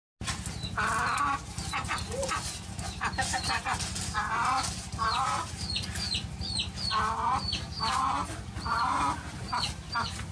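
A chicken clucking in short repeated calls, with thin high chirps joining from about the middle on.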